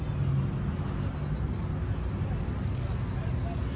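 Road traffic on a city street: passing cars make a steady low rumble.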